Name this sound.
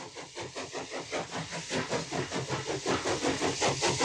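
steam train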